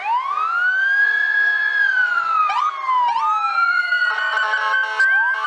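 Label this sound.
siren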